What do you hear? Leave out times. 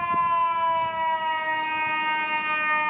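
FDNY fire truck siren wailing on an emergency run, one long continuous tone sliding slowly down in pitch.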